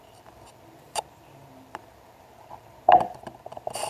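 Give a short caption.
A few faint clicks.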